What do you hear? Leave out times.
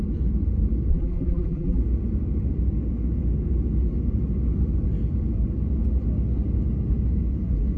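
Cabin noise of a KLM Boeing 737-700 taxiing after landing: a steady low rumble from its CFM56-7B engines at idle and the wheels rolling over the taxiway, heard from a window seat over the wing.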